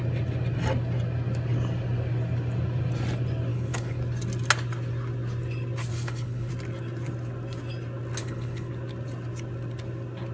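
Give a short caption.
Grundfos Magna3 circulator pump's motor head being handled and pulled away from its pump housing.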